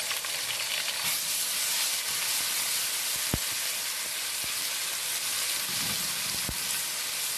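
Ginger-garlic paste and sliced onions sizzling in hot oil in a metal pot while a wooden spatula stirs them. The sizzle swells about a second in, and the spatula knocks lightly against the pot three times.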